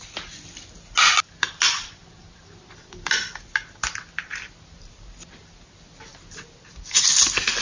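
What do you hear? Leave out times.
Small plastic cases being handled and opened with scattered clicks, taps and snaps.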